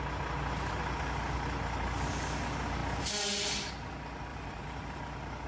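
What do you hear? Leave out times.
A 440 hp Volvo FH truck's diesel engine idling steadily.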